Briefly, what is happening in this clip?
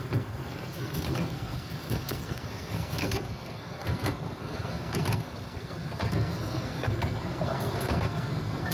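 Miniature railway train running along the track, heard from a passenger car: a steady rumble of wheels on rail with frequent irregular clicks and knocks.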